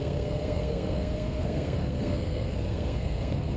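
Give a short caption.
Suzuki motorcycle's engine roar heard from on board while riding, its pitch rising and falling as the bike speeds up and slows through the bends. Steady wind rush on the microphone runs underneath.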